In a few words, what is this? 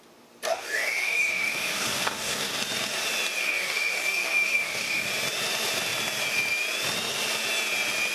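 hand mixer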